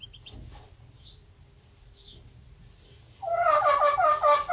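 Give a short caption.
Bantam hen in the nest clucking.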